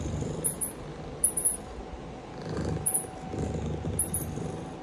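Domestic cat purring, the rumble swelling and fading with each breath. Four or five very brief high-pitched chirps come through at intervals.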